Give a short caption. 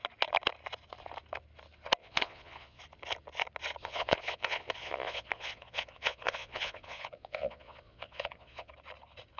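Mountain bike riding a dirt forest trail, heard close from a camera mounted on the fork: a steady stream of rattles, knocks and scrapes from the bike and tyres over the ground.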